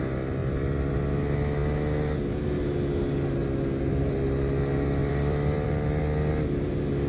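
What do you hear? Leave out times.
Yamaha R15 V3's 155 cc single-cylinder engine running under load as the bike is ridden at speed. Its pitch dips and climbs back several times as the throttle is eased and reopened.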